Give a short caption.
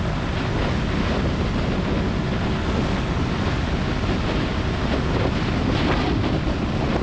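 Steady, loud wind rumble buffeting an action camera's microphone on a moving motorbike, with engine and road noise running underneath.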